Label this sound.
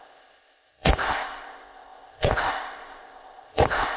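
pistol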